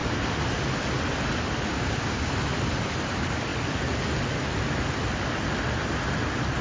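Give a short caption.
Large waterfall and the churning floodwater below it rushing steadily: the river is in flood and rising fast.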